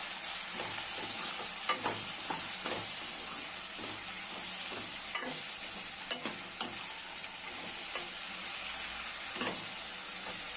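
Chopped vegetables sizzling in oil in a kadai, sautéing in an onion-tomato base, while a steel ladle stirs them, with irregular scrapes and knocks of the ladle against the pan every second or so over a steady sizzle.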